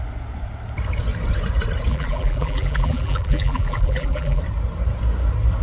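Water poured from a plastic basin into a small portable water pump, priming it before starting: a trickling, splashing pour that begins about half a second in.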